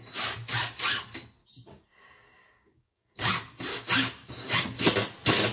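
Cordless impact driver hammering a screw through a timber batten into the ceiling, in short pulses about three a second. It stops for a second and a half at about the two-second mark, then drives again.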